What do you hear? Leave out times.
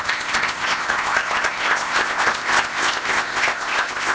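A roomful of people applauding. The clapping breaks out all at once and carries on steadily.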